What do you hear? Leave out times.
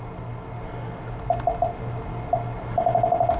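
Small sharp clicks from a spudger and a replacement plastic keycap on a 2018 MacBook Pro's butterfly keyboard, as the not-fully-seated keycap is pried and pressed from the side. Scattered single clicks.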